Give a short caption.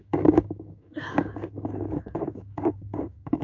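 Close scratching and rubbing of fingers working a cardboard piece while spreading nail glue over it: many small scrapes and clicks, with a low hum in stretches.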